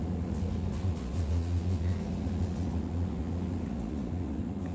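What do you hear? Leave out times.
All-In Liften hydraulic passenger lift running as the car travels down between floors, heard from inside the car.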